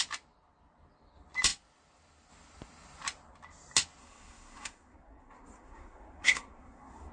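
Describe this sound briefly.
Replica Glock 18 pistol lighter being handled: sharp plastic-and-metal clicks of its trigger and slide, some single and some in quick runs of two or three, about a dozen spread through.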